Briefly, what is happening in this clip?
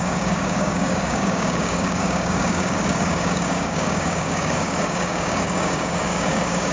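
Kubota AR90 combine harvester's diesel engine and threshing machinery running steadily as it cuts rice: a constant low hum under a broad mechanical hiss, growing gradually louder.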